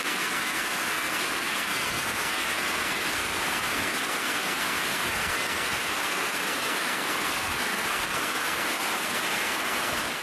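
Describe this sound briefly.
Steady rush of river water running full, an even hiss with no let-up.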